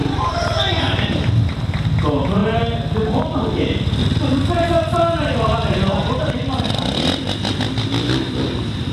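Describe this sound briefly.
Trials motorcycle engines running at low revs, a steady low rumble under an announcer's voice speaking continuously.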